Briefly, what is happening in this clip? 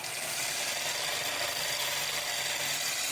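Long-arm quilting machine running steadily, its needle stitching rapidly up and down through the quilt layers.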